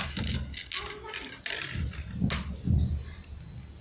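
Handling sounds of knitting being picked up and moved: several sharp clicks, as of knitting needles touching, among rustles and low muffled bumps.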